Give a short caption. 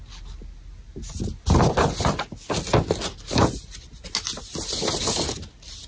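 Paper knitting pattern sheets being handled and shuffled.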